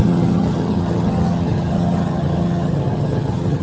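Petrol lawn mower engine running steadily outside, a low, even drone.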